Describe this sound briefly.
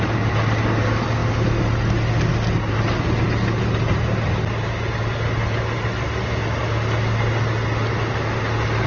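Komatsu D31A bulldozer's diesel engine running steadily with a low drone.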